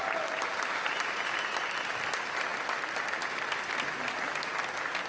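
Audience applauding in a large hall, a steady patter of many claps, which cuts off abruptly near the end.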